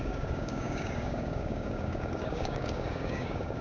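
Motorboat engine running steadily: an even low rumble with a constant high-pitched tone over it.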